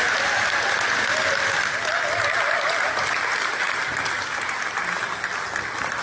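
Audience applauding, the clapping gradually dying down.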